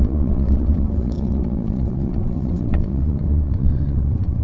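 Steady low road-and-engine rumble inside a moving car's cabin, with a faint click about three seconds in.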